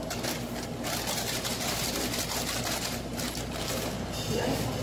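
Clear plastic bag crinkling and rustling as it is squeezed and kneaded by hand, in irregular crackles, over a steady low hum.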